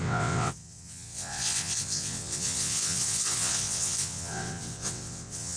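Dry corn leaves and stalks crackling and rustling as they are handled and trodden on, with dense sharp crackles from about one and a half seconds in.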